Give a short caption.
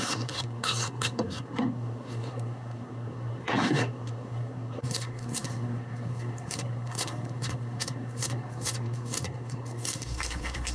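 Kitchen scissors snipping fresh chives over a salad bowl.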